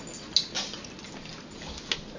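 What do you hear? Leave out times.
Eating sounds: chewing with wet mouth noises, and a utensil clicking and scraping in a plastic bowl.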